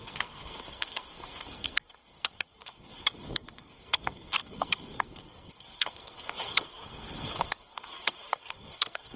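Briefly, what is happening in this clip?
Cross-country skis sliding and scraping over packed snow in a steady uneven hiss, with frequent sharp clicks from ski pole plants.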